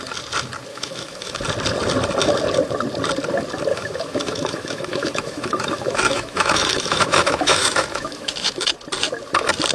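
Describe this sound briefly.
Underwater sound through a diving camera's housing.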